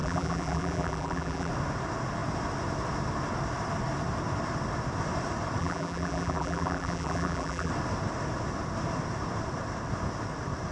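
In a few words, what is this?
vehicle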